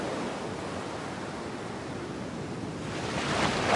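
Steady wash of ocean surf against lava rock, swelling sharply in the last second as a marine iguana drops into the water.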